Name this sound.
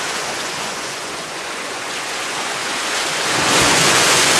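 ocean waves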